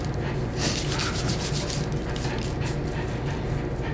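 Paper sandwich wrapper being handled and rustled on a table, a run of quick crinkles over the first two seconds, then fainter, over a steady low hum.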